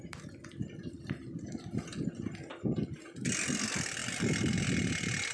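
Bicycle being ridden on a paved road: an uneven low rumble of the tyres and frame with scattered clicks and rattles. About three and a half seconds in, a steady hiss starts and continues.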